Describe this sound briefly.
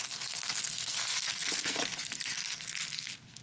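Plastic bubble wrap crinkling and crackling as hands pull it off small nail polish bottles.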